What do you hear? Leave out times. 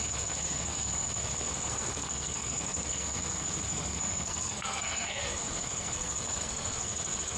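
A steady, high-pitched insect chorus drones on without a break, over a low background rumble.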